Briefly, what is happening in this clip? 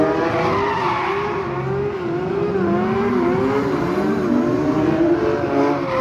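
Stunt-show engines of a drift car and stunt motorcycles revving up and down over and over, with tyres squealing and skidding as the car spins in tyre smoke.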